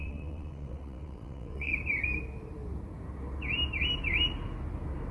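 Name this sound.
bird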